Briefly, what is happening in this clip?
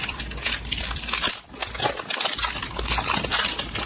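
Foil Pokémon booster pack wrapper crinkling as hands tear it open and pull the cards out.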